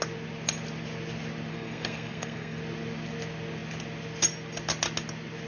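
Scattered light clicks and taps from a hand pruning saw being handled, with a small flurry of them a bit after the middle, over a steady low hum.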